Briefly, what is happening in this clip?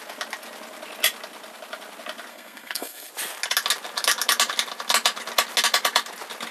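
Phillips screwdriver turning the clamp screws of an in-ceiling speaker by hand, making small mechanical clicks and ticks.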